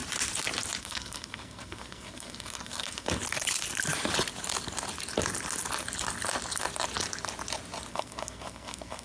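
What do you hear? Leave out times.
A Holland Lop rabbit eating a raw cabbage leaf: quick, crisp crunching bites and tearing of the leaf, in runs broken by a couple of quieter pauses.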